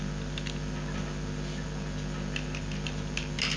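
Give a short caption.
Small plastic clicks and taps from laptop cooling-fan units being handled.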